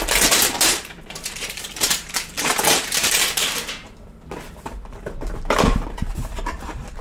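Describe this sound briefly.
A cardboard hanger box of Mosaic basketball trading cards being torn open, with its plastic-wrapped cards rustling and crinkling.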